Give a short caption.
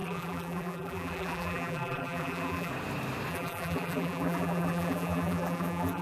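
Road traffic.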